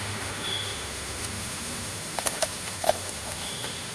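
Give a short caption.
A metal spoon clinking and tapping against a steel bowl and an aluminium kadai as a wet paste is spooned into the pan, in a few short clusters of sharp clicks. Underneath is a steady low rumble and the faint sizzle of tomatoes frying in oil.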